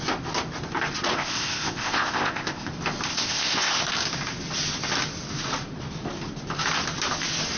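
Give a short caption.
Wax paper backing of a wall wrap being folded and creased by hand, crackling and crinkling in irregular sharp clicks.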